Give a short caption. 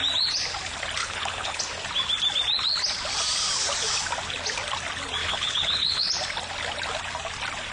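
Steady trickle of running water.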